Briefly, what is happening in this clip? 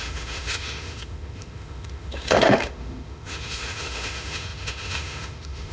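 Ice cubes dropped into a cut plastic drink bottle, each landing with a short clatter against the plastic.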